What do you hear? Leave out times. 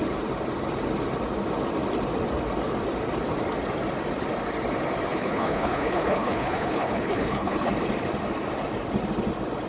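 Steady road and engine noise heard inside a car's cabin while driving along a highway.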